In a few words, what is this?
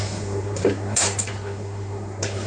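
spray jet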